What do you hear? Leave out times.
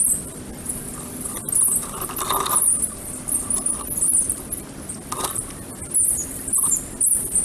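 Forest songbird chirping from a nest-camera microphone, played back at time-lapse speed so it comes out as a dense run of very high, squeaky chirps. Several sharp clicks or knocks are spread through it, over a faint steady low hum.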